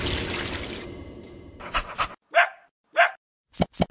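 A rushing noise fades out over the first two seconds, then a dog barks twice, short and about half a second apart, near the end.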